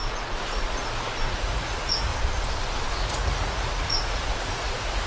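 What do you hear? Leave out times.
Outdoor ambience of wind rumbling on the microphone.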